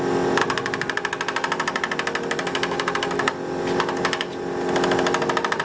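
A small hand-held power tool hammering rapidly on the brass upper tank of a radiator, about ten strikes a second, in two runs with a short pause between them.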